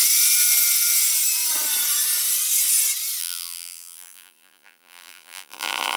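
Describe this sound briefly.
Power tools working the sheet metal of a van rocker panel, heard in edited snatches.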